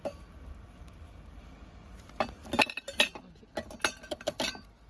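Frozen coffee ice cubes pushed out of a plastic ice tray, dropping and clinking into a stainless steel tumbler: a quick run of clinks about two and a half seconds in and another run about a second later.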